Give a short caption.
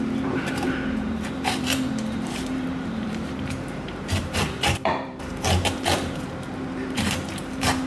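Chef's knife cutting the rind off a pineapple on a wooden cutting board: irregular slicing strokes and sharp taps of the blade on the board.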